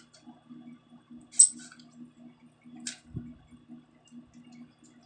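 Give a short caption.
Plastic pen tapping and scratching on a toy magnetic drawing board in short clicks and scrapes.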